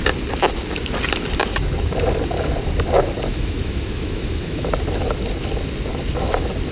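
Rustling and crackling in wet leaf litter as leaves and twigs are disturbed, with several sharp clicks in the first two seconds. After that come fainter scattered ticks over a low steady rumble.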